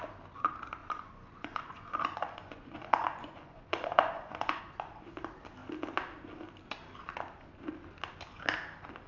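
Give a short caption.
Biting and chewing fragments of a broken terracotta clay pot.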